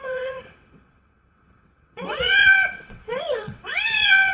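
A cat meowing: one drawn-out meow at the start, then after a quiet pause three more in quick succession, each rising and then falling in pitch.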